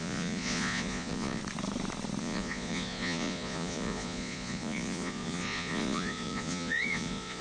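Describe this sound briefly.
Mother cat purring steadily while her newborn kittens nurse.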